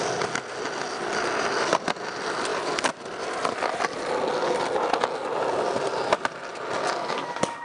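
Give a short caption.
Skateboard wheels rolling over concrete with a steady roar, cut by several sharp clacks of the board striking the ground.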